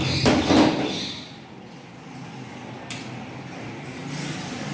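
A door being opened: a loud rattling scrape about half a second in, then a single sharp click about three seconds in.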